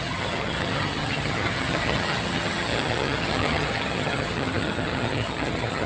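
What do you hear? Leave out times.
Kubota rice combine harvester running steadily as it cuts and threshes rice: a low diesel engine hum under a dense, even whir of the cutting and threshing machinery. The engine note shifts slightly a couple of times.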